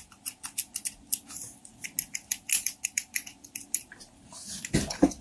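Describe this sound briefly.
A steel dimple rake scraping and clicking in the keyway of a brass dimple padlock as it is raked, in quick irregular ticks.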